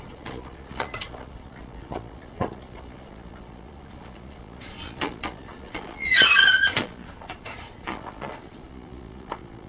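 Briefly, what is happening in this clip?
Scattered metal clicks and knocks while a red-hot steel slab is handled and worked with tools.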